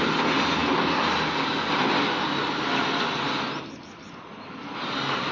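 Truck engine running with a loud, steady hiss. It drops away about three and a half seconds in, then comes back up near the end.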